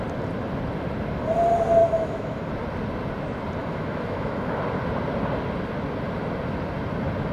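Steady wash of noise from large ocean surf breaking, with a brief held tone about one and a half seconds in.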